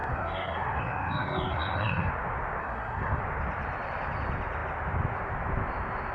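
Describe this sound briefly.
Songbirds chirping in short, falling notes.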